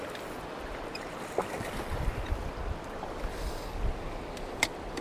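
Water splashing as a hooked fish thrashes at the surface and is scooped into a landing net beside a raft, over the steady rush of moving river water. A sharp tap comes near the end.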